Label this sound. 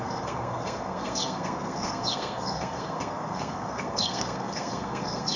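sparrow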